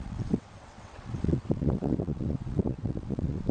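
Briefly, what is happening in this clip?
Wind buffeting the microphone in gusts, a low rumble that comes and goes.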